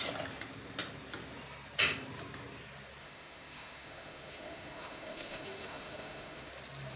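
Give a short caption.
A metal spoon clinking and scraping against an aluminium pressure cooker as moong daal lentils are stirred through the masala.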